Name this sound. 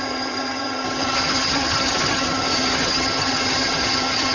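rotary tool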